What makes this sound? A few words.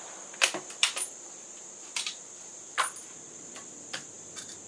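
rifle bolt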